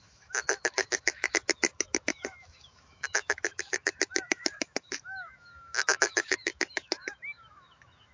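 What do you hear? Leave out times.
Female grey francolin calling.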